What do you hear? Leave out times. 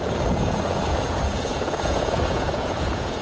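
Black Hawk helicopters running close by: a steady rotor and turbine noise as one lifts into a low hover.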